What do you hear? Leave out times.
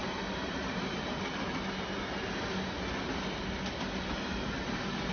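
Freight train of open-top hopper cars rolling past close by: a steady rumble and clatter of steel wheels on the rails that holds level throughout.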